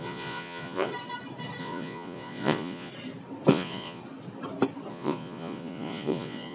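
Moving train with a steady rumble and a sharp clunk every second or so, and a horn held for about two seconds near the start.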